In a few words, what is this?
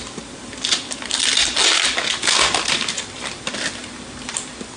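card pack wrapper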